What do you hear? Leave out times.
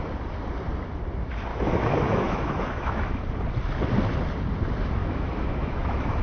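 Surf washing onto the beach, with wind buffeting the microphone.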